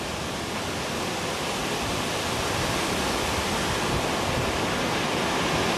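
Steady, even rushing noise outdoors, slowly getting louder, with no distinct events in it.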